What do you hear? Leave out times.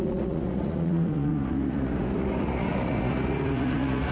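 Racing kart engines at full race pace, heard from on board a kart in a pack. The engine note climbs and falls several times as the karts accelerate out of corners and lift for the next, over a steady rushing noise.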